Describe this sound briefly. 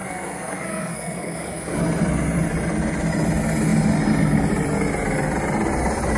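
Film soundtrack reproduced through a Harman Kardon AVR 145 home-theater receiver and its speakers in Neo:6 three-channel cinema mode.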